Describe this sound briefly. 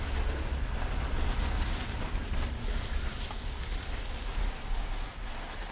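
Inside a truck cab while driving slowly on a dirt road: a steady low rumble of engine and tyres with rushing wind-like noise.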